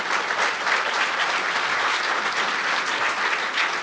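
Large audience applauding, steady sustained clapping from many hands.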